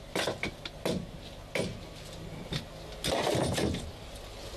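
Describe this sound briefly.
Irregular metal clicks and knocks from hand work on an outboard motor's steering linkage.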